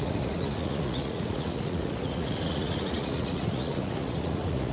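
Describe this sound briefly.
Outdoor background: a steady low rumble with small birds chirping now and then in short, high calls.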